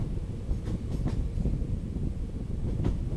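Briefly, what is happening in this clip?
Passenger coach running at speed, heard from an open door or window: a heavy, steady low rumble of wheels on track, with several sharp clicks as the wheels pass over rail joints.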